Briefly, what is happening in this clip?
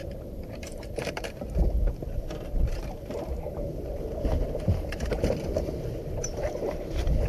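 Irregular clicks and knocks of a spinning reel and tackle being handled on a boat deck while a hooked fish is played and the landing net is brought up, over a steady low rumble of wind and water.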